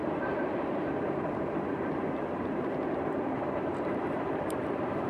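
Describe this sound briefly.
Freight train cars rolling past: a steady noise of steel wheels running on the rails.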